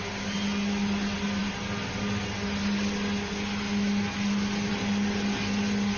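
A steady low machine hum. Over it come a few faint knocks as short PVC pipe pieces are handled, with a slightly louder knock near the end.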